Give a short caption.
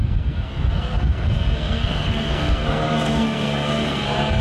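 Petrol brushcutter engine running steadily at high revs, its pitch wavering slightly as the load changes while it cuts grass.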